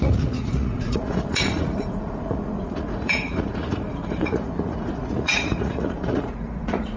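Three sharp clinks of a metal utensil against a ceramic plate, roughly two seconds apart, with quiet handling of food on the plate between them.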